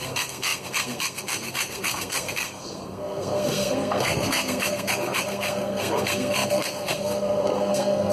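Lemon rind scraped against a handheld metal grater while being zested: quick rasping strokes, a few a second, a short pause about two and a half seconds in, then more strokes.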